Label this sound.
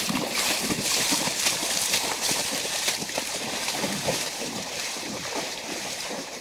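water splashing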